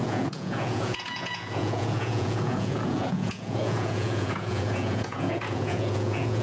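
Light clinks and knocks of a TV power-supply circuit board and its screws being handled against a sheet-metal chassis, over a steady low hum.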